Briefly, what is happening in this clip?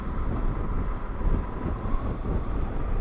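Motorcycle engine running on the move, with a steady rush of wind over the microphone.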